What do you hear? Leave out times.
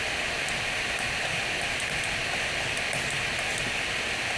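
Light, scattered clicks and taps of a stylus on a tablet or pen display during handwriting, over a faint steady hiss.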